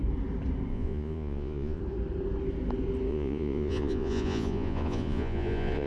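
SNCF AGC regional train: a steady drone, then about six seconds in a louder rush as a train goes by close.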